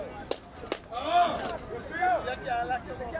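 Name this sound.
clicks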